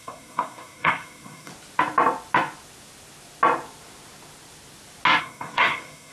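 A string of short knocks and taps as a paracord-wrapped axe is handled and shifted on a wooden tabletop, about ten in all, with the two loudest half a second apart about five seconds in.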